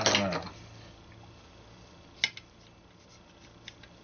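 A single sharp metallic clink of a hand tool on the workbench about two and a half seconds in, with a fainter tick just before the end, over quiet workshop background.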